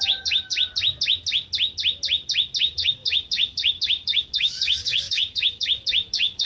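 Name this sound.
prinia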